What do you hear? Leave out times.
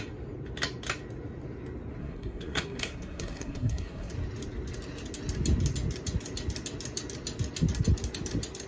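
Hampton Bay Genoa ceiling fan running, blades spinning, with a fast clicking rattle over its hum. Several low thumps come through as the housing is handled, the loudest late on.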